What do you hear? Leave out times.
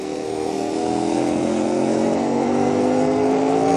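KTM 990 SMR supermoto's V-twin through its Leo Vince exhaust under way at road speed.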